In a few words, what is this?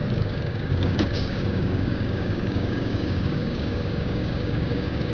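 vehicle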